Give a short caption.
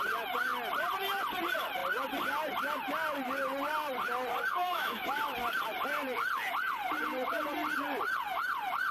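Police car siren in fast yelp mode.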